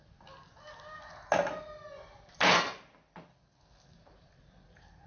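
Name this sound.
rooster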